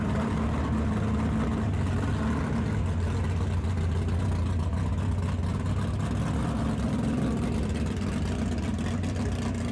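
Big V8 engine of a 1960s super stock drag car, a red 1962 Dodge, idling steadily as the car creeps along at low speed.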